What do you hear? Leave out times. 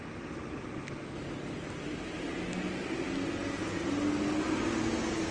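KMB double-decker bus (fleet E6M71) pulling away from a stand and accelerating, its diesel engine working under load.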